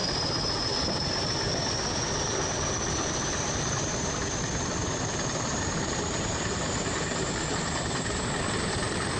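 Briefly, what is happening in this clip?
Pair of English Electric Class 20 diesel locomotives working hard, pulling away under full power, heard from a carriage window.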